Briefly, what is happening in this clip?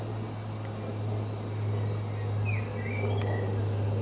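Outdoor ambience.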